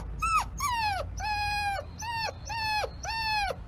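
A puppy whining in a string of high-pitched whines, about eight in four seconds. Some are short and some are held longer, and each drops in pitch at its end.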